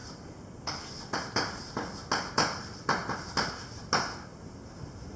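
Chalk writing on a blackboard: about ten sharp taps and short scrapes as letters are struck onto the board, stopping a little past three and a half seconds in.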